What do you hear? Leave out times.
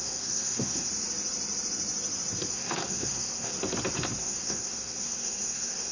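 Steady, high-pitched drone of a dense insect chorus throughout, with a few short falling mews from a calico kitten and a handful of sharp knocks on its plastic crate.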